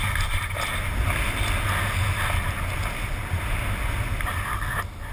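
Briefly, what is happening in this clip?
Skis hissing through snow in uneven surges during a downhill run, over a steady low rumble of wind buffeting the camera's microphone.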